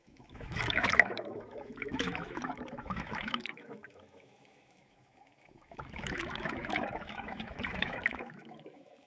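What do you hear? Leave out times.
Scuba regulator exhalations.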